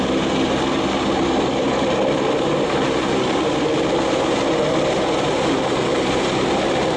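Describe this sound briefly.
AgustaWestland EH-101 Merlin helicopter hovering, its rotor and turbine engines running steadily.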